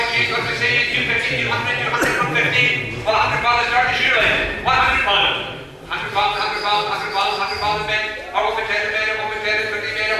Ram Auction, Shetland Marts, Shetland Islands, UK - Ram Auction, Shetland Wool Week, 2013
This is the sound of rams being auctioned off after the Shetland Flock Book. The Flock Book is when crofters in Shetland bring their rams to the auction house to be judged and shown and entered into the flock book for the breed. This keeps a record of the genetic lines, and promotes the Shetland breed of sheep. After seeing all the available animals, crofters bid on new rams to put to their ewes over the winter, and sell their own best animals to other folks looking to do the same. It's an amazing opportunity to see some really fine examples of Shetland sheep, and the auction has an extraordinary and beautiful rhythm to it. It's also FAST! It's all about figuring out which rams will improve your flock and so the really good ones that have great genes go for a lot of money.
12 October 2013, 14:30